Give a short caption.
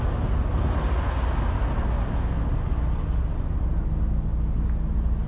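Idling diesel truck engines: a steady low drone.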